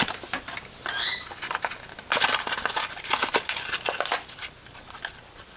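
Hot Wheels blister pack being torn open by hand: the card and clear plastic bubble crackle and tear in two bursts, the second from about two to four seconds in, with a brief squeak of plastic between them.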